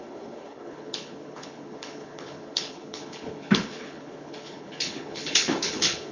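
A cat's paws and claws tapping and skittering on a hard floor as it chases and pounces, heard as scattered sharp clicks: one strong tap about three and a half seconds in and a quick cluster near the end.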